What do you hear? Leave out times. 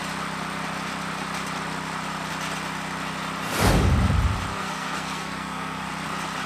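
Rototiller's small gasoline engine, a newly fitted Harbor Freight replacement, running steadily while tilling.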